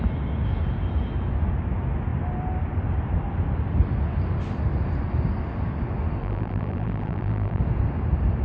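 Abra, a wooden water taxi, motoring along the canal, its diesel engine a steady low rumble.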